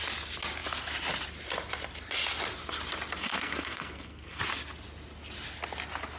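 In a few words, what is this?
paper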